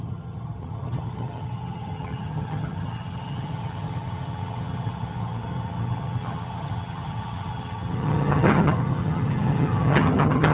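A 20-ton excavator's diesel engine running steadily. From about seven and a half seconds in it gets louder, with a run of clanks and knocks as the machine works.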